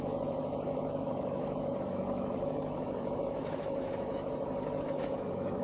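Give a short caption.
JCB 3DX backhoe loader's diesel engine running steadily while the backhoe works, loading a tractor trolley.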